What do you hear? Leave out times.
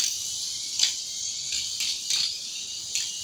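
Turbo Racing C75 1:76 micro RC car's tiny electric motor and drivetrain whining high-pitched as it drives laps, the pitch wavering with throttle, with many small clicks.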